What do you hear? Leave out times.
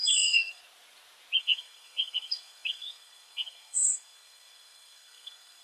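Birds chirping and singing: many short high chirps and quick rising notes.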